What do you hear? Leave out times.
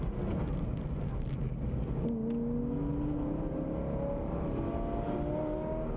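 Corvette C6 Z06's 7.0-litre V8 driven hard from inside the cabin, its note rising under acceleration and dropping back again and again at gear changes and braking. Steady road and wind noise lies beneath it.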